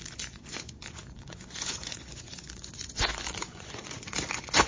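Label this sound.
card pack wrapper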